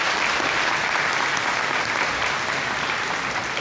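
Audience applauding, many hands clapping at once, the applause slowly dying down near the end.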